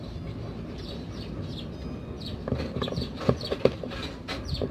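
Light clicks and knocks from a plastic printer pick-up roller assembly being handled, mixed with short, falling bird chirps that come thicker in the second half.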